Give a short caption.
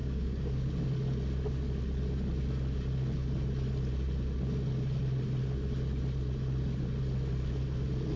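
Boat's outboard engine running under way, loud. It holds a steady low pitch.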